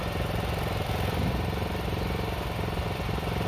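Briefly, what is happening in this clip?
Small engine of a ride-on cabbage transplanter running steadily under load as the machine plants seedlings along the rows.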